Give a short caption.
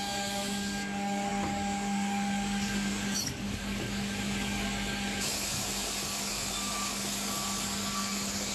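Industrial edge banding machine running: its motors and dust extraction make a steady hum with one strong low tone over a constant rushing noise.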